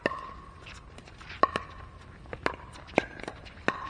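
Pickleball rally: sharp pops of paddles striking the hollow plastic ball, about five in four seconds, several with a short ringing tone after the hit, with fainter taps in between.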